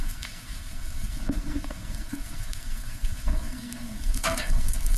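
Butter sizzling lightly in a frying pan as seasoning is shaken into it, with a sharp knock about a second in and a low rumble underneath.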